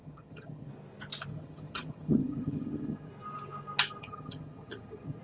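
A few scattered sharp clicks and taps, with a short muffled low rustle or bump about two seconds in, over a faint steady low hum.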